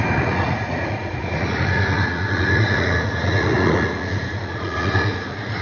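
Store ambience in a large supermarket: a steady low hum and rumble with a faint high whine in the middle seconds.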